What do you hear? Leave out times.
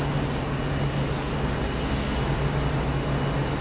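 Steady low drone of a large bulk carrier's engine and machinery, heard on deck as the ship gets under way out of port.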